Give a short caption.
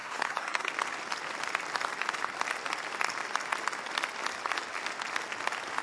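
Large audience applauding in a long, dense standing ovation.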